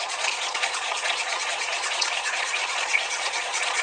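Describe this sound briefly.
A metal spoon briskly stirring egg and garlic into milk in a bowl, with quick scraping and clicking against the bowl.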